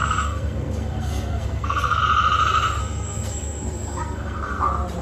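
A small animal's rapid pulsed trill, heard twice: a short one at the start and a longer one about one and a half seconds in, over a steady low hum.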